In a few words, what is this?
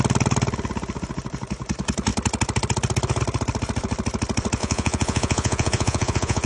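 diesel engine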